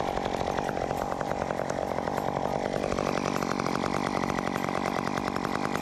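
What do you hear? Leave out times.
Chainsaw running.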